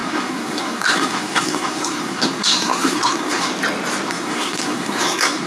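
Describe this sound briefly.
Close-up chewing and biting of grilled chicken and rice eaten by hand: many wet mouth clicks and smacks.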